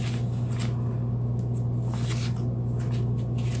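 Paper catalog pages being turned, several faint rustles and flicks, over a steady low hum.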